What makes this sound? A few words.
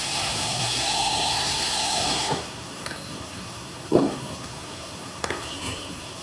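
air drill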